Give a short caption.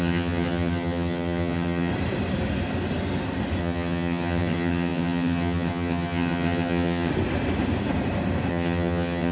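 Freight cars rolling past at close range: a steady rumble and rattle of steel wheels on rail, with clicking over the rail joints and a faint high wheel squeal.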